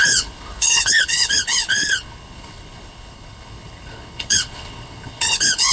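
A squeaky dog toy squeezed over and over: one squeak, then a quick run of about six, a single squeak, and another quick run near the end. Each squeak is short and high-pitched, with a rise and fall.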